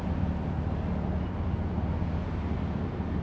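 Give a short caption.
Steady low drone of a large general cargo ship's engine as the ship glides past close by.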